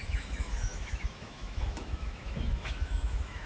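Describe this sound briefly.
Wild birds calling in bushland.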